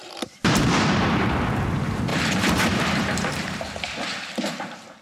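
An explosion goes off about half a second in: a sudden loud boom whose noise rolls on for about four seconds with scattered sharp cracks, fading near the end.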